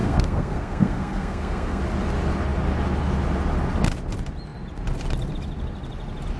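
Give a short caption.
1975 Cadillac Sedan DeVille's 500-cubic-inch V8 and road noise heard from inside the cabin while driving, a steady low hum.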